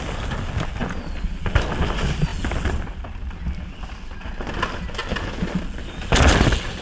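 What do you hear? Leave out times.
Mountain bike tyres rolling and skidding over a dirt forest trail as riders pass close by, with crackling and rattling from dirt, roots and twigs and louder surges as each bike goes past.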